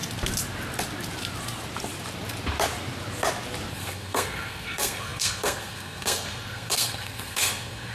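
Axe chopping firewood on a stump chopping block: a series of sharp woody knocks, a couple at first and then a steady run of strikes roughly one to two a second from about two seconds in.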